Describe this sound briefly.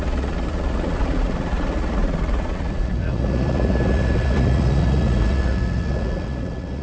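Airbus H125 helicopter heard from inside the cockpit on approach: steady rotor and turbine noise with a thin, steady high whine.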